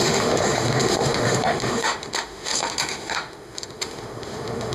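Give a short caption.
Stiff retail packaging being pried and torn open by hand.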